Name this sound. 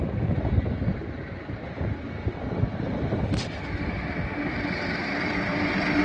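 diesel locomotive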